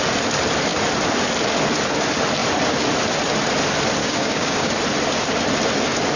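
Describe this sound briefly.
Steady rain falling: an even hiss with scattered sharper drop sounds.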